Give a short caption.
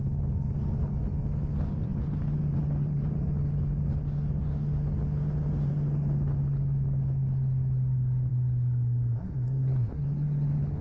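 Motor vehicle engine running at road speed, with wind rushing over the microphone.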